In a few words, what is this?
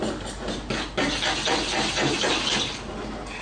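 spoon stirring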